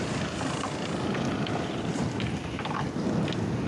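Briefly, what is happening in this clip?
Wind buffeting the microphone in the open air.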